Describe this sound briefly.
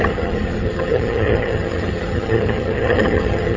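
Inflatable motorboat under way across choppy water: a steady motor drone, with the hull knocking and splashing irregularly through the chop.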